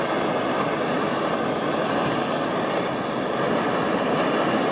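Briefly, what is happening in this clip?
Handheld propane torch burning with a steady hiss while it heats a battery-cable lug for soldering.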